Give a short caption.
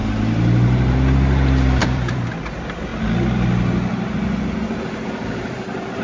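Off-road vehicle's engine working hard up a muddy dirt track, its revs rising and falling again and again.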